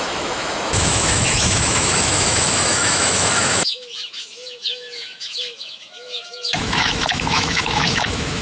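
Steady outdoor hiss, then a quiet stretch with about six short, soft chirps. It ends with the sharp crunching clicks of a giant panda chewing bamboo.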